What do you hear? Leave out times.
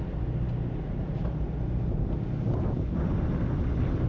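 Boat engines running at idle: a steady low rumble, with wind buffeting the microphone.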